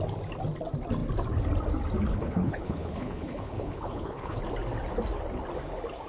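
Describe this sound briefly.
Underwater scuba breathing through a regulator.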